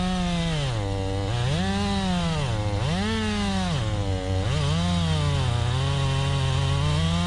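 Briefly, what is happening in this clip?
Husqvarna 550 XP two-stroke chainsaw cutting a length off a log at full throttle, its engine pitch repeatedly sagging as the chain bites into the wood and picking up again.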